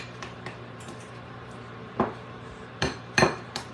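A spoon clicking and knocking against a bowl as softened butter is mashed together with seasoning. There are scattered light clicks, a few louder knocks past the middle, then a quick run of taps, about four a second, near the end.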